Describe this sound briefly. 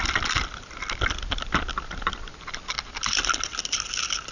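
Close handling noise.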